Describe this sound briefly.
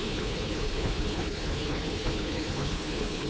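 Copper Range Railroad No. 25 steam locomotive running under way, heard from inside its cab: a loud, steady din of the running engine and wheels on the rails.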